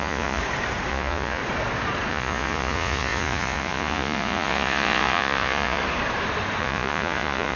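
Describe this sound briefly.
Street traffic.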